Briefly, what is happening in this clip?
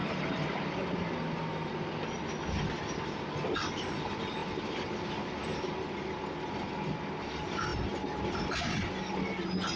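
Scania L94UB Wright Solar bus heard from inside the saloon while under way: a steady diesel engine hum and road noise with small rattles.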